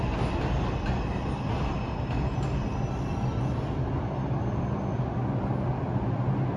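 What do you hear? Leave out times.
New York City subway train on the 4 line slowing at the station.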